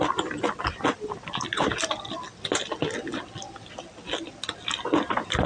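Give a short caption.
Close-miked chewing and biting of food, a dense run of small clicks and smacks.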